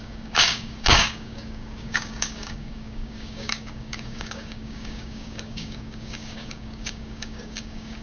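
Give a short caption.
Kowaflex Model E 35 mm SLR camera's mechanism clicking as it is worked by hand with the back open.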